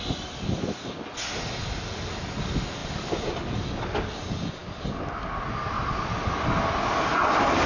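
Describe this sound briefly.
Electric commuter train sounds at a station.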